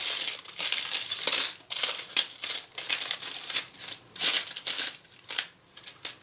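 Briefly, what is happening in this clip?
Small metal camera parts and screws rattling and clinking in clear plastic parts trays as they are sorted through. It comes in long runs of quick clicks.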